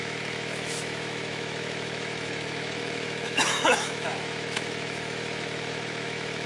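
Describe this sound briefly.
Ventrac 4520Z compact tractor's engine idling steadily.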